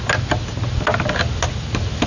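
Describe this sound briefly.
Pliers twisting tie wire around steel rebar: scattered sharp metallic clicks and ticks.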